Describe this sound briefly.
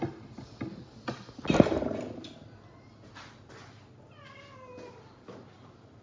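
Pomelo pith and peel being torn and handled by hand: a few short snaps and rustles.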